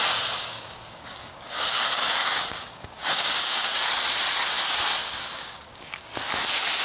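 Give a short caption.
Dry fallen leaves rustling and crunching as a small puppy pushes through a leaf pile.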